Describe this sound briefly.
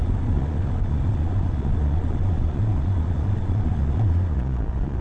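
Sports car's engine and road noise heard from inside the cabin.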